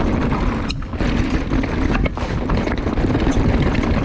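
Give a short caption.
Mountain bike rolling fast down dirt singletrack, with a steady rush of tyre-on-dirt and riding noise and the bike's chain and frame rattling.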